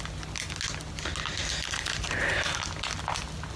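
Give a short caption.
Packaging of a Pokémon card box crinkling and crackling in irregular bursts as it is being pulled and worked open.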